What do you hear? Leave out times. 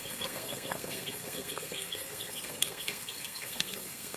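Water boiling hard in a metal wok of noodles.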